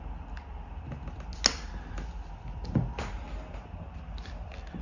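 Handling noise as a Canon T90 film SLR camera is picked up: a few light clicks and knocks, the sharpest about one and a half seconds in.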